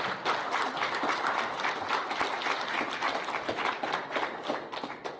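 Congregation applauding with dense clapping that tapers off near the end.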